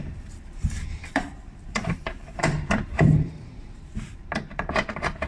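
Sharp, irregular clicks and knocks of a metal hand tool working against the parts of a car's wiper cowl, with a quicker run of clicks near the end.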